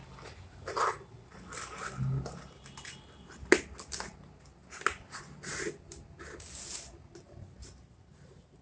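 A handmade cardstock box card being handled: the folded sides pressed shut and the lid fitted on, giving scattered paper rustles and light taps, with a sharp click a little over three seconds in.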